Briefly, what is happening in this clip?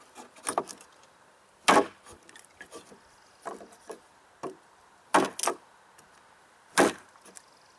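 A large flat-ground ESEE Junglas knife chopping into a hard knot in a 2x2 board to break it out: about twenty sharp wooden chops at an uneven pace, some in quick pairs, with splintering.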